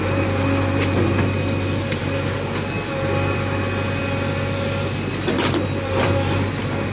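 JCB backhoe loader's diesel engine running steadily, with a few sharp knocks over it.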